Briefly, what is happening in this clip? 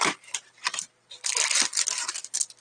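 Cardboard and wrapper of a Panini Playbook football card hanger box being torn open and crinkled by hand. Several bursts of tearing and crinkling.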